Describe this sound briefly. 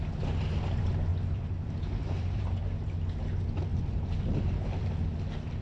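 Boat engine idling with a steady low hum, with water lapping and wind on the microphone.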